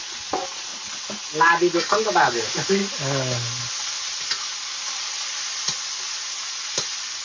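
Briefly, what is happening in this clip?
Chopped rabbit meat sizzling as it fries in a metal wok over a wood fire, a steady hiss, while it is stirred with a metal ladle. Occasional sharp clicks come through.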